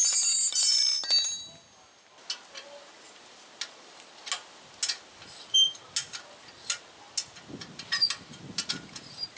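Metal hand tools clattering and ringing for about two seconds, then a string of light clicks and a few short metallic pings as a bicycle bell is worked loose from the handlebars.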